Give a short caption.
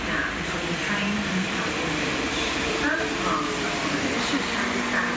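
Transport for Wales Class 197 diesel multiple unit moving slowly past the platform.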